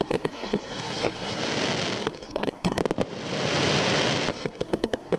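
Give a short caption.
Fireworks display.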